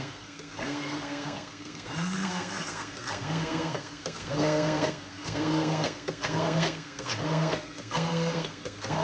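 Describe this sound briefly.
Hand-held immersion blender puréeing strawberries in a tall plastic beaker.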